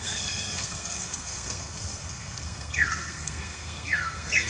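Three short animal calls, each sliding down in pitch, starting about three seconds in, over a faint steady low hum and faint high chirping in the background.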